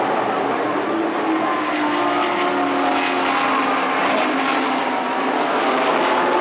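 Several racing cars' engines running at a distance as they pass through a turn, their overlapping notes rising and falling in pitch with throttle and gear changes.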